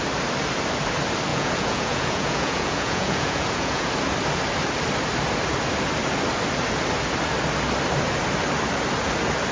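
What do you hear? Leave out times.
Steady rush of a small forest stream cascading over rocks.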